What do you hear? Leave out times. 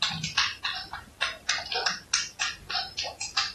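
A domestic cat lapping milk from a plate.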